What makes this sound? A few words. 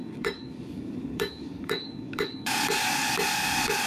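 hammer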